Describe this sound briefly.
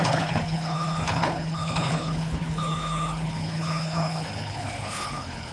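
A heavy waste-collection vehicle's engine runs steadily, its pitch shifting as it works.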